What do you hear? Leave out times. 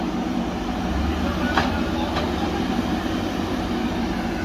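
Diesel engines of backhoe loaders and a dump truck running steadily.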